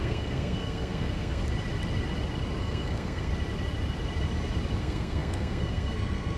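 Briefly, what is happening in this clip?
Steady city rumble of traffic and trains with a faint high whine, over which a lock pick gives a few faint clicks as it works the pins of a brass Kryptonite padlock.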